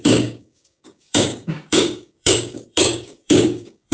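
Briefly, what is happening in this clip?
Hammer blows on masonry: a few scattered strikes.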